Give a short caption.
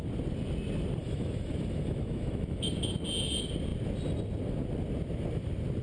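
Steady low rush of wind and road noise on a GoPro riding a motorcycle through city scooter traffic, with engine noise beneath.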